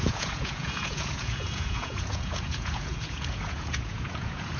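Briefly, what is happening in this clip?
Splashing and sloshing in shallow muddy water as feet and hands move through a flooded rice field, with many small splats and drips over a steady low rumble.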